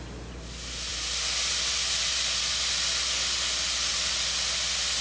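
Steam locomotive venting steam: a loud, steady hiss that starts about half a second in, over a low steady hum.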